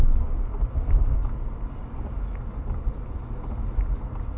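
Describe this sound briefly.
Steady low rumble of a car's road and tyre noise on wet pavement, heard from inside the cabin while driving.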